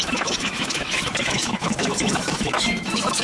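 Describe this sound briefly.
Yakisoba noodles and pork sizzling in a hot frying pan as they are stir-fried.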